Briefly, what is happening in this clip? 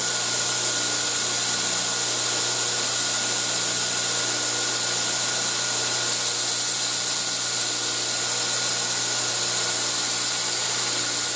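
Electric belt grinder running steadily while a small steel FAL rifle gas plug is ground on it, cutting the V-notch over its vent hole. The motor's steady hum sits under a continuous grinding hiss.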